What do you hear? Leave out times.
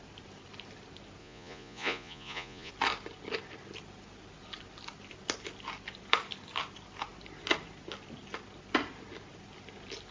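Close-miked eating of crispy fried chicken and French fries: biting and chewing with irregular sharp crunches and crackles.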